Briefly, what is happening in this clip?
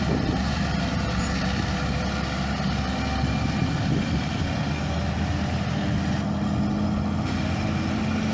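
Detroit Diesel Series 60 11.1-litre six-cylinder diesel engine of a 2001 Terex TA35 haul truck running steadily, with only small shifts in pitch.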